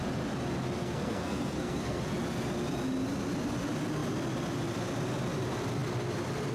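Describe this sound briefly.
JR 115 series electric train pulling away from a station.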